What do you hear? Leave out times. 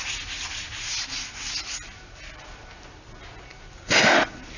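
Cloth duster wiping chalk off a chalkboard.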